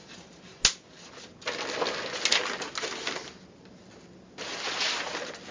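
A single sharp click about half a second in as the plastic clamp on the respirator's breathing tube is squeezed tight, followed by two spells of crinkly rustling as the disposable Tychem hood and corrugated breathing tube are handled.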